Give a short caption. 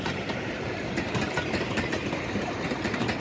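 British Rail Class 33 diesel-electric locomotive hauling a passenger train past at speed.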